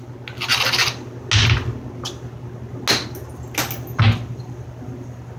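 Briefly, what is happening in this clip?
A Georgetown flint biface being worked by hand with a small tool.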